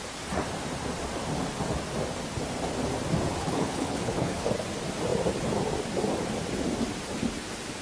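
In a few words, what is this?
thunder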